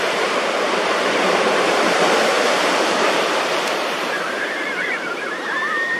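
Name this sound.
ocean surf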